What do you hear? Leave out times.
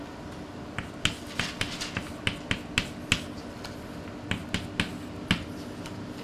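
Chalk on a blackboard.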